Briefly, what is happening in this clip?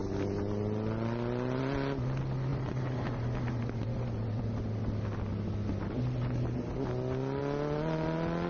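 Sport motorcycle's engine and exhaust accelerating hard.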